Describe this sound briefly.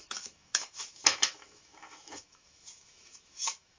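A deck of oracle cards being overhand-shuffled by hand.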